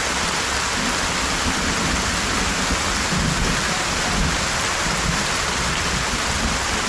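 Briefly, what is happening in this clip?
Heavy rain falling with a steady, even hiss.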